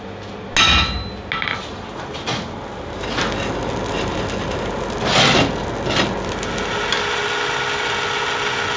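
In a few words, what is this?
power hammer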